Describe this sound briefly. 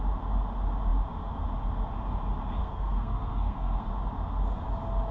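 Steady rush of air through a vertical indoor skydiving wind tunnel, heard inside the flight chamber, with a deep uneven rumble underneath.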